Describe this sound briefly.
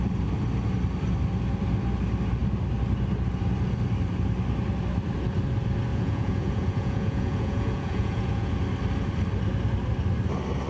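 CAT 320D2 excavator's diesel engine running steadily under work.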